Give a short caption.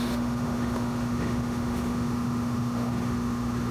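A steady electrical hum.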